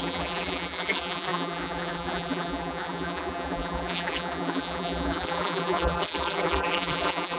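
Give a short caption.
Juice squeezed from grated onion in a cheesecloth bundle, trickling and dripping into a bowl.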